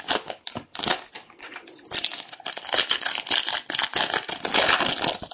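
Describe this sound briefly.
Foil wrappers of 2021 Bowman's Best baseball card packs being torn open and crinkled by hand, in bursts of rustling with short pauses between.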